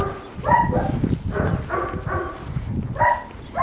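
Puppy barking: a series of short, high barks, about two a second, with a brief pause about three seconds in.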